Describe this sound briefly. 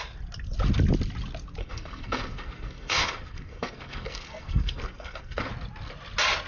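Irregular sharp clinks and knocks of hard objects, with water sounds between them.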